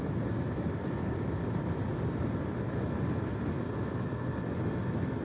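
Steady rush of wind and road noise from riding a Hero Passion Pro BS6 motorcycle at highway speed, with its engine running underneath. It is heard through a microphone that has been partly covered against wind noise.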